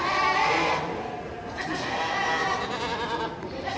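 Angora goats bleating: long, wavering calls, the strongest in the first two seconds, with more bleating after.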